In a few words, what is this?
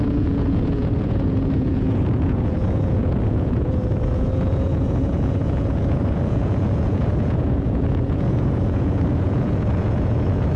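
motorcycle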